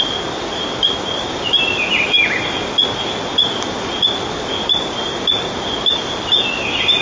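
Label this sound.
animal call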